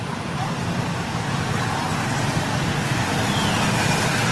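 Road traffic: motorbike and small vehicle engines running by, a steady rumble that grows a little louder toward the end.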